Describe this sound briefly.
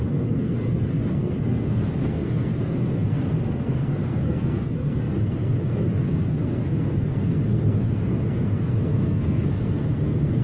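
Line 4 subway train running at speed, heard from inside the passenger car: a steady, deep rumble of the wheels on the rails.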